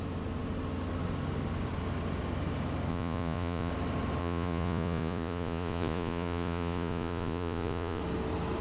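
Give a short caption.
New Holland T7 tractor's diesel engine running steadily as it pulls a five-furrow plough, with small shifts in pitch.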